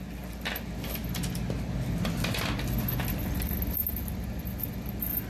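Costume jewelry (chains, beads and a metal bangle) clinking and rattling as a tangled lot is pulled apart by hand on a wooden tabletop, with scattered light clicks.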